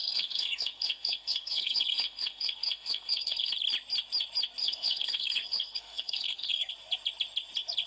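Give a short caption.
Ciblek alang-alang prinia singing without pause.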